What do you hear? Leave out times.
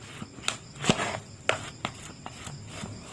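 A plastic spoon scraping and pressing against the bottom of a plastic basin, mashing bait paste and salted egg yolk smooth into a dry bait mix: faint, irregular scrapes and taps, a few louder ones among them.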